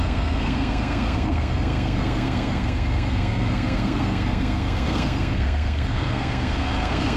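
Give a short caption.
A vehicle's engine running on the move, a steady low drone whose pitch rises and falls a little now and then.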